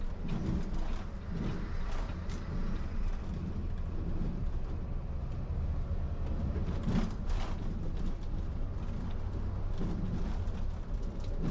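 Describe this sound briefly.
Steady low rumble of a bus in heavy city traffic.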